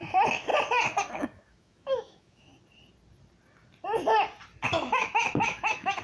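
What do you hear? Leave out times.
A baby laughing in two bouts of high-pitched, rhythmic laughter.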